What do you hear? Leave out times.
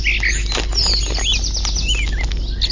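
Small birds chirping steadily in a lively chorus.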